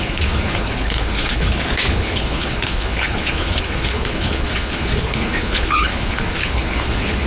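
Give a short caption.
Soft scratching and light clicks of young kittens, about two weeks old, crawling and pawing about on a fabric blanket. The scratches come irregularly.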